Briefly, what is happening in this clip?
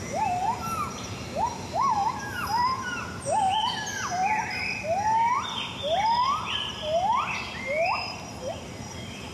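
Tropical rainforest chorus.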